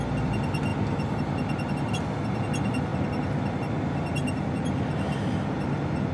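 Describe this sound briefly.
Steady drone of an HGV truck's diesel engine and tyre and road noise, heard from inside the cab while cruising along a dual carriageway.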